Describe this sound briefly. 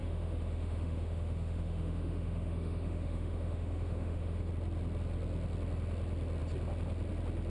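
Single-engine light aircraft's piston engine idling on the ground, heard from inside the cabin.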